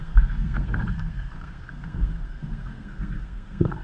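Canoe paddling: a paddle dipping and splashing in the creek water, with low rumble and a few dull thumps.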